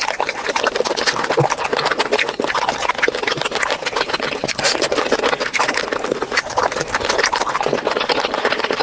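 Close-miked eating sounds: chewing and mouth noises in a dense, continuous run of wet clicks and crackles, with a louder burst near the end.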